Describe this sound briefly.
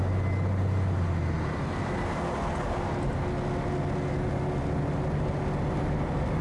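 Bus engine running at speed, with a steady low drone and road noise heard inside the passenger cabin.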